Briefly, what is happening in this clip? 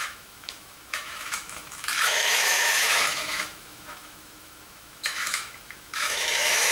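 Tri-ang Princess Elizabeth toy locomotive pulling two carriages round its track, motor and wheels running with a mechanical rattle in four stop-start spells.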